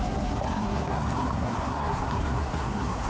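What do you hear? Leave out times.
Freight train rolling past: a steady rumble of wheels on the rails.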